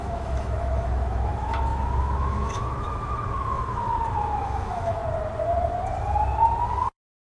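Emergency vehicle siren wailing, one tone that slowly rises and falls about every five seconds over a low rumble. It cuts off abruptly about seven seconds in.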